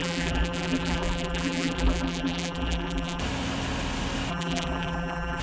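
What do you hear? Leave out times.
Tractor engine running steadily while shelled corn is augered into a grain bin.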